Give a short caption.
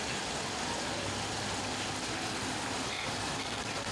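Hot oil sizzling and bubbling steadily in a wok as strips of food deep-fry, with a few sharp clicks of metal tongs against the wok.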